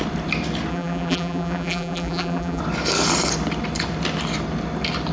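Close-miked eating sounds: chewing and wet mouth clicks on a mouthful of Thai rice noodles in curry sauce, with one louder slurp as noodles are sucked in about three seconds in.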